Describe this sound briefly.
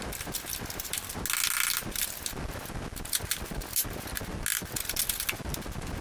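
Screwdriver scraping and prying at a rotted wheel-arch corner, crunching through rusty thin metal, body filler and expanding foam.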